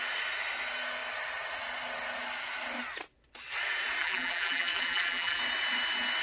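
DeWalt 20V cordless drill spinning a wool polishing pad at high speed, buffing compound into a headlight lens. The drill stops briefly about three seconds in, then runs again a little louder.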